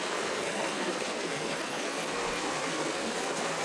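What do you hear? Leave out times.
Shallow creek water rushing and babbling over rocks in a riffle, steady throughout.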